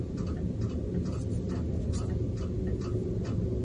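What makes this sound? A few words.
ticking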